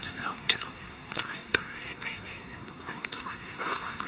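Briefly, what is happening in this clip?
A man whispering.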